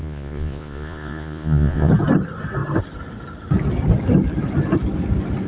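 Car driving on a wet road, heard from inside the cabin: a steady low rumble of engine and tyres, with two louder surges about two and four seconds in.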